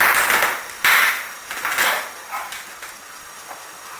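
Scraper blade being dragged over the inside surface of an old aquarium tank in short rough strokes, about one a second, the first two the loudest.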